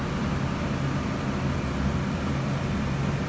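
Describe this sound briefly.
Sightseeing cruise boat's engine droning steadily, a deep, even hum with a rushing haze over it, heard from on board.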